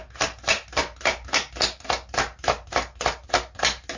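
A deck of oracle cards being shuffled hand to hand, an even run of short card slaps about five a second.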